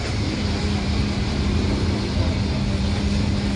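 Busy street-market ambience: a steady low rumble of traffic and engines, with a steady motor hum that comes in about half a second in.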